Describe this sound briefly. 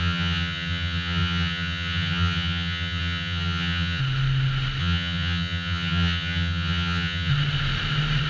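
Car cruising at highway speed: a steady rush of wind and road noise over a constant low engine hum.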